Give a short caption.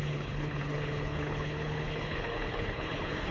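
Race car engine heard onboard at racing speed.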